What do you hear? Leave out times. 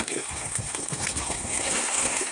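Shallow seawater sloshing and splashing around feet wading over a rocky bottom, with a few sharp taps.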